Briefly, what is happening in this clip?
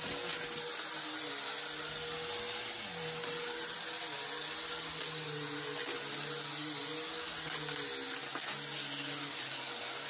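Bagless upright vacuum cleaner running steadily on carpet.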